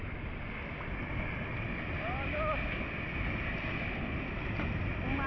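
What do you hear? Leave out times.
Seawater sloshing and lapping around an action camera held at the surface, with wind on the microphone.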